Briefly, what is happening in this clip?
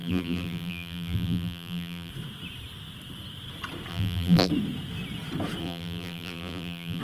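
Animal calls.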